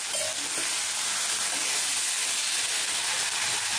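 Beef with fried onions and spices sizzling in hot coconut oil in a small wok as it is stirred, a steady frying hiss. There is a short metallic clink about a third of a second in.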